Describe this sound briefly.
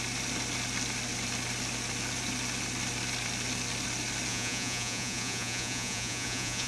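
Chicken pressure-frying in hot oil inside a stovetop pressure cooker.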